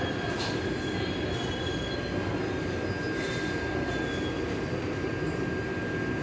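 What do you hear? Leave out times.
Inside a Taipei Metro C371 steel-wheel metro car as it runs into a station platform: a steady rumble of wheels on rail, with a thin steady whine above it.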